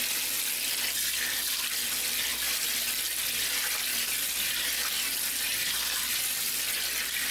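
Kitchen faucet running a steady stream into a stainless steel sink, filling it with soapy water.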